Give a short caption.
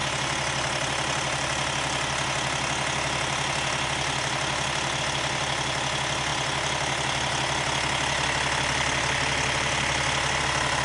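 Cummins diesel engine of a Kenworth T680 semi truck idling steadily, heard close up in the open engine bay.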